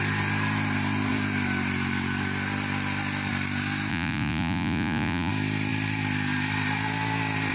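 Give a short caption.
The 63 cc four-stroke air-cooled petrol engine of a mini power tiller running steadily under load as its tines churn the soil around a tree base.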